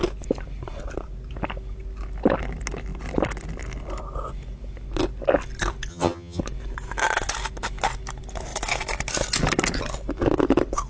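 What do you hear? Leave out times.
Thin shells of clear ice being bitten and chewed: a long run of crisp crunches and cracks, over a steady low hum.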